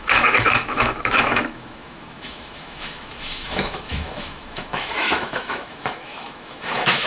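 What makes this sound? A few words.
handling noise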